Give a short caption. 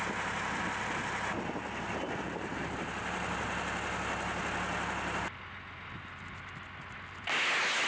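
A Tornado-G rocket launcher's truck engine idling steadily.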